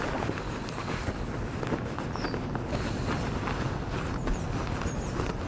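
Lightweight waterproof jacket fabric rustling and crinkling as it is stuffed by hand into its own pocket, with many small crackles.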